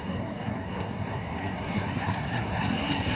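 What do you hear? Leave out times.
MLW RS-18u diesel locomotive rumbling slowly past.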